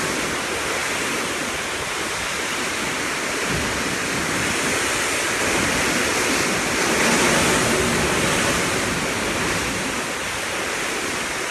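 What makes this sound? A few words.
ocean surf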